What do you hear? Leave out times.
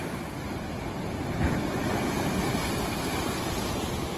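Sea waves breaking among dark rocks and washing up a sandy beach.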